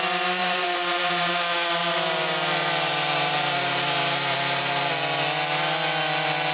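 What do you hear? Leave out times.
Stihl MS 261 C-M and Husqvarna 550 XP Mark II two-stroke chainsaws cutting through a thick log at full throttle, a steady loud drone under load.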